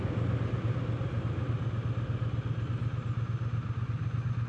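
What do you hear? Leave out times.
Triumph Bonneville T100 parallel-twin engine idling at a stop.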